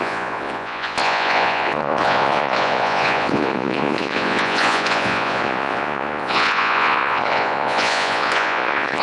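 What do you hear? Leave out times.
Ice hockey shooting practice: irregular sharp cracks of pucks struck by sticks and hitting goalie pads, boards and posts, mixed with the hiss and scrape of skate blades digging into the ice.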